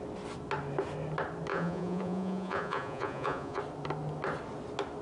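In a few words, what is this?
battery charger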